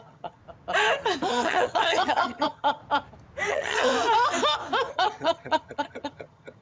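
Two women laughing hard together, in two long fits: one about half a second in and another about three and a half seconds in, with a short lull between.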